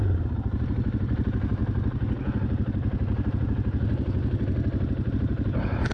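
Off-road vehicle engine running steadily with a fast, even pulse. About five and a half seconds in there is a sharp knock, and the engine drops to a quieter, lower note for a moment.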